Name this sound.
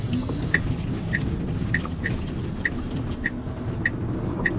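turn signal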